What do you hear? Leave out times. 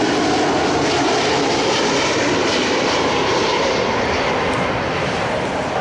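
Airbus A310 twin-jet on short final passing low overhead, its engines a loud steady rush with whining tones whose pitch sweeps down and back up as it goes over.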